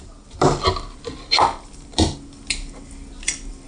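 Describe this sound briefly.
Metal spoon tapping and scraping against a glass bowl as beaded slime is mixed.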